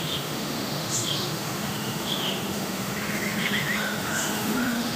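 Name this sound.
birds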